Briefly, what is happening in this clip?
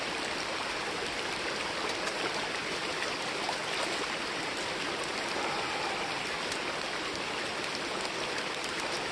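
Steady rush of a flowing creek mixed with heavy rain falling.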